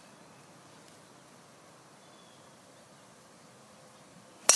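A golf tee shot: the club face strikes the ball once near the end, a single sharp, ringing crack, over a faint outdoor background.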